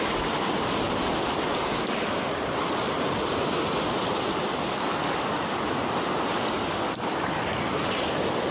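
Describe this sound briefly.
A mountain river rushing steadily over its bed: a loud, even wash of flowing water.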